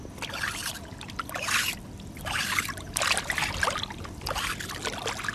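Shallow seawater sloshing and splashing as a gloved hand sweeps through it and boots wade, in several irregular bursts.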